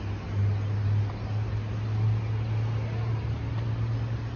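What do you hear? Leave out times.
Low steady rumble of distant road traffic, with a light even outdoor background noise.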